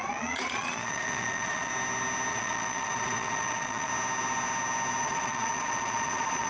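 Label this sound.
metal lathe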